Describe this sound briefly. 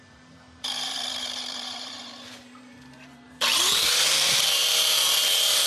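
Angle grinder on steel.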